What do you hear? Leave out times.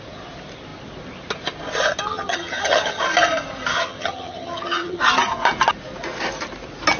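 Aluminium plate lid and metal tongs clinking and scraping against a clay cooking pot as the pot of steamed fish is taken off the fire.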